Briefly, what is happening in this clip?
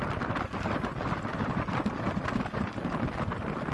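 Steady rush of wind and road noise from a moving minibus, a constant roar with no breaks.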